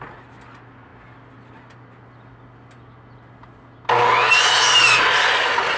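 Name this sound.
miter saw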